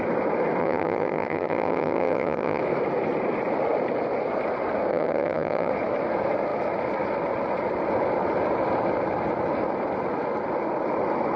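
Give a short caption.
Skateboard wheels rolling on asphalt.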